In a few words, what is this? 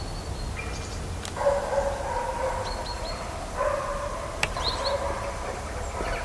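dog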